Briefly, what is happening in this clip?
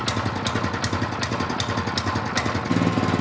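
Small petrol engine of a power weeder running with its reaper attachment.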